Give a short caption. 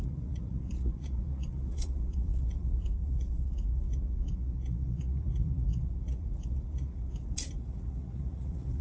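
Car driving at road speed: a steady low rumble of engine and tyre noise.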